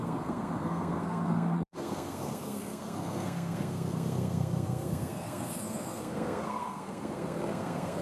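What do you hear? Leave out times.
Road traffic.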